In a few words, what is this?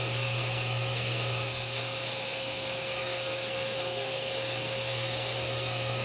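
router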